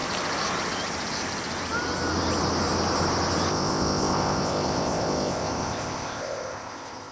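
Insects chirring steadily, a high trill pulsing about two to three times a second, with a couple of short bird calls and a soft background hiss. It all fades out near the end.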